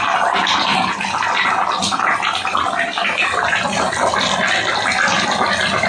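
Watery curry gravy bubbling and spitting steadily in an aluminium pot on the stove, a dense patter of small pops.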